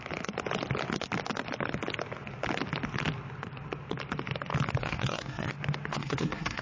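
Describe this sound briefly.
Rain drumming on the plastic bag the recording phone is sealed in: a dense, irregular spatter of sharp taps over a steady hiss of rain.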